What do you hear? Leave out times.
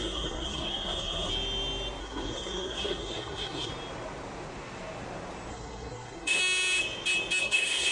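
Many car horns honking over road traffic, in repeated blasts of several pitches at once.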